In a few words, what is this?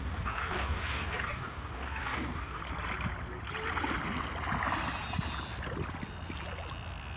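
fish splashing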